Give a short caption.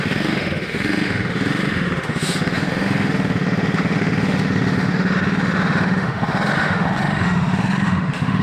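An engine running steadily with an even hum for most of the stretch. Faint voices are heard at times.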